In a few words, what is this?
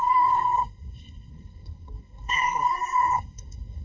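cat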